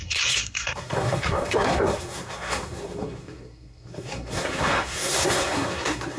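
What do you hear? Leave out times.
A large paper poster being unrolled and handled.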